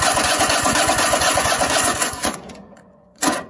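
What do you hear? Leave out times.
Cub Cadet riding mower's Kohler engine being started on a jump from jumper cables: a few clicks.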